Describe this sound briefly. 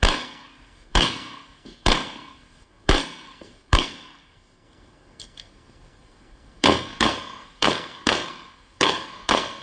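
Pistol shots during a practical shooting stage. Thirteen shots in all.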